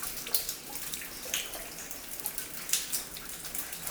Escherange, France - Molvange schaft
Below the Molvange schaft. It's raining hard inside, we are prepairing ourselves to climb it without clothes, as it's wet.